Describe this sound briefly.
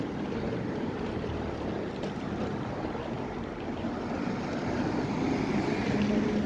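Steady city street noise: a continuous wash of traffic with no single event standing out.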